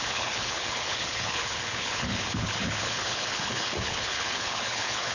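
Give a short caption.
Beef steak sizzling steadily in a hot frying pan, a continuous crackling hiss.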